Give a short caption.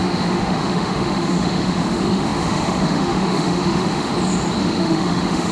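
Steady city ambience picked up by an acoustic sound mirror: a constant rumble of distant traffic with a thin high-pitched whine running through it, and short falling bird chirps scattered over most of it.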